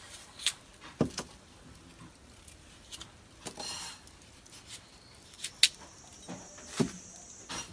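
Scattered light clicks and taps of a kitchen knife and small ingredients being handled, with a short scrape about three and a half seconds in. A faint steady high whine sounds from about five and a half to seven and a half seconds in.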